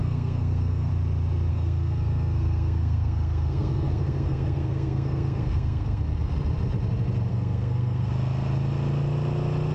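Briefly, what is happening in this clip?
Aprilia Tuono V4 1100 RR's 1077 cc V4 engine running at a light, steady throttle.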